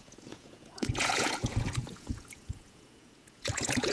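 A hooked small catfish thrashing at the water's surface beside the boat. It splashes in two bouts: a sharp splash about a second in, then a louder, longer run of splashing near the end.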